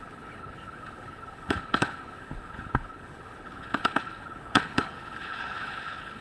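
Aerial fireworks bursting overhead: sharp bangs in quick clusters about one and a half, three and a half and four and a half seconds in, then a soft crackling fizz as the burst's stars glitter out.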